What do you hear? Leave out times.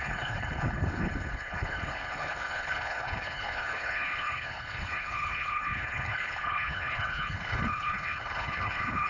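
Handheld electrosmog RF meter's speaker sounding a steady loud hiss with thin, steady whining tones over it. It is the meter's audio rendering of microwave signals, here constant and strong from the nearby cell antenna.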